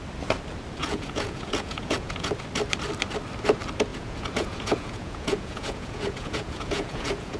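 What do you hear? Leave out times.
Dry birch bark being torn, crumpled and worked by hand into fire tinder: irregular crackling and rustling clicks.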